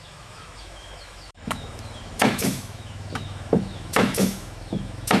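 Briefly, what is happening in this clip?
Hand tool working wood.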